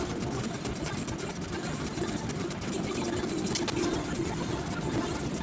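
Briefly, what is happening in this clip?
A steady low motor hum.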